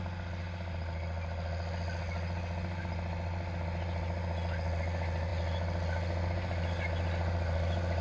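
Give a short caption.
A John Deere 7820 tractor's diesel engine runs steadily under load while it pulls a Horsch disc cultivator through stubble, growing louder as it passes close. The cultivator's discs and tines rattle and crackle as they work the soil.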